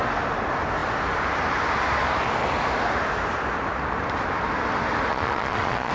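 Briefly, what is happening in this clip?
City street traffic.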